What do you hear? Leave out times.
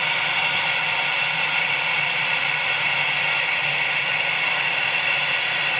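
Jet engines of an easyJet Airbus A320-family airliner running at idle as it waits to line up: a steady whine made of several high tones over a low hum.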